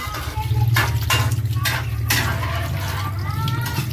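Water splashing in a stainless steel sink as a milkfish is rinsed and handled, with several sharp knocks and splashes over a steady low hum.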